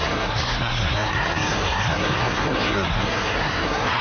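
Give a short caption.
Steady outdoor background hiss picked up by a feeder camera's microphone, with a few faint, short, high chirps now and then.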